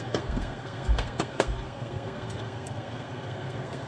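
Several light clicks and soft knocks in the first two seconds, from handling while dough is shaped over a plastic bowl, then a low steady hum.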